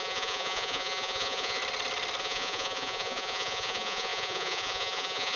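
Super 8 film projector running: a steady, fast mechanical clatter from the film transport, with a constant whine under it.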